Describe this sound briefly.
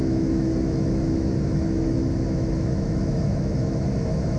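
Boeing 757-200 jet engines spooling up to takeoff thrust, heard inside the cabin.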